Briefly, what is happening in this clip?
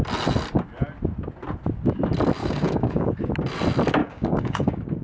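Sailboat cockpit winch clicking in quick runs as a line is winched in to hoist a sail, with four louder bursts spread through it.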